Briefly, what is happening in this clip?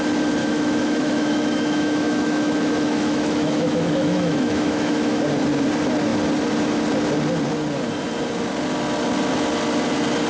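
Four-seat chairlift's machinery running: a steady hum with several constant whining tones.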